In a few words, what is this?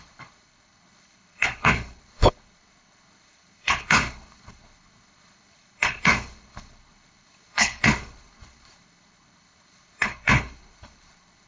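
mallet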